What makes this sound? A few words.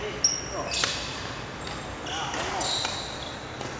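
badminton racket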